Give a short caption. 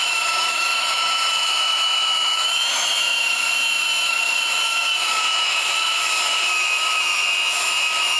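Corded electric woodworking power tool running steadily at full speed with a high-pitched whine.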